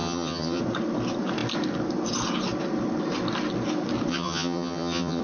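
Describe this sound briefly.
Close-miked chewing of escargot: quiet, wet mouth clicks and smacks scattered throughout.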